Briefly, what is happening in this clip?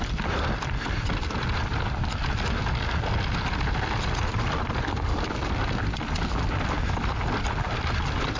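Wind rushing over the camera microphone while a Trek Rail electric mountain bike rides down a rocky dirt trail, its tyres crunching over stones and the bike rattling with frequent small knocks from bumps.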